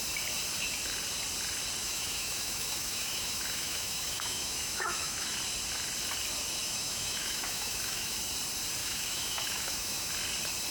種瓜路 桃米里, Puli Township - bamboo forest
Sound of insects, Frogs chirping, bamboo forest
Zoom H2n MS+XY